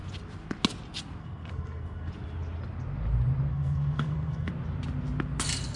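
Tennis rally on a hard court: sharp pops of the ball struck by rackets and bouncing, with footsteps, the loudest pop about a second in. Underneath, a low steady hum grows louder about three seconds in, and a short hiss comes near the end.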